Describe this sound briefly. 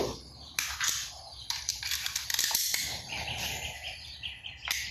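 Toy guns being clicked and fired: an irregular string of sharp clicks and short shot-like bursts, with some chirping tones between them.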